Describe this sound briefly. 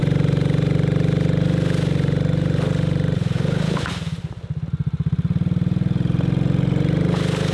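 Small Chinese ATV's engine revving hard under load as the quad is driven through a pile of brush and branches.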